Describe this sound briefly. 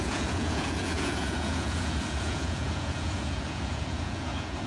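Union Pacific freight train of covered hopper cars rolling past.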